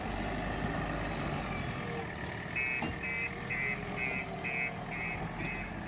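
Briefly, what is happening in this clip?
JCB 3DX backhoe loader's diesel engine running under work.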